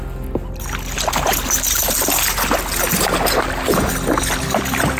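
Hooked largemouth-type bass splashing and thrashing at the surface beside a float tube as it is reeled in, starting about a second in as a rush of uneven splashes.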